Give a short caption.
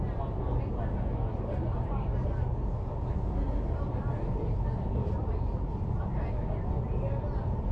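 Steady running noise inside a Singapore MRT train travelling along the East West Line, heard from the passenger cabin: a constant low rumble from wheels and running gear with a steady higher hum on top.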